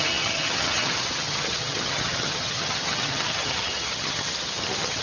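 Heavy rain pouring down steadily onto a flooded street, a dense even hiss.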